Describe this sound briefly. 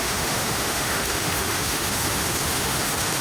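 Waterfall water falling as a curtain of drops from a rock overhang and splashing onto wet rock and the stone path, a steady rain-like patter.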